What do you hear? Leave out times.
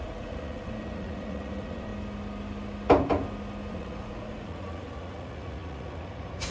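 Semi truck's diesel engine running steadily under load while the hydraulic hoist raises an aluminum end-dump trailer body.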